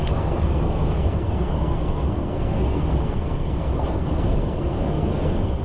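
Steady in-cab noise of a vehicle driving on an unpaved dirt road: tyres on the rough dirt surface and the engine running.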